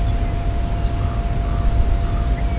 neoscenes: Carrizo Plains morning sounds